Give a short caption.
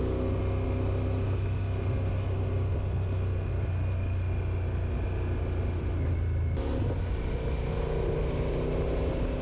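Car driving along: steady engine and road hum whose pitch shifts slowly.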